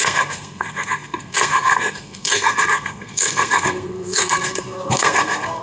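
Kitchen knife slicing through a spring onion and striking a wooden cutting board, in sharp separate cuts about one a second.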